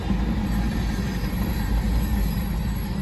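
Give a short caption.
Empty covered hopper cars of a freight train rolling past in a steady rumble and rattle of steel wheels on rail, with a faint high squeal from the wheels.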